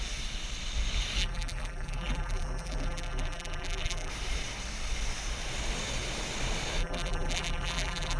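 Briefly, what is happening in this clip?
Wind buffeting the action camera's microphone as a wakeboard is towed across the water, with the rush and hiss of water and spray off the board.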